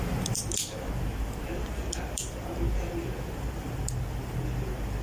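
Light, sharp clicks from a Guevara twin-jet torch lighter being handled: two quick pairs of clicks, then a single click about four seconds in.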